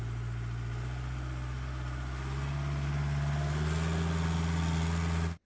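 Jeep engine running steadily, its speed rising a little in a couple of steps, then cutting off abruptly near the end.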